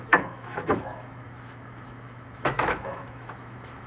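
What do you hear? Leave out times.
Wooden boards knocking as lumber is handled at a miter saw.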